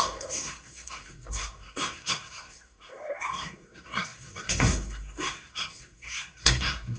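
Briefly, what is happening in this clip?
Pug puppy barking in short, irregular yaps.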